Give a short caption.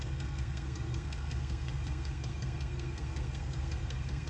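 SILVEL diesel air heater running steadily at its full heat setting while its heat exchanger comes up to temperature: the even hum of its blower fan and burner over a deep low drone.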